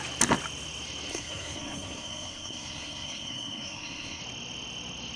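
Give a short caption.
Steady, high chirring of night insects, likely crickets.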